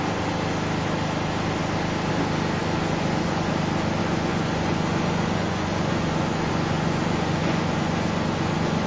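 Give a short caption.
2000 Lexus RX 300's 3.0 L V6 idling steadily, heard at the tailpipes through an aftermarket Delta dual exhaust that keeps the factory resonator. The engine has been running only a minute or two since start-up.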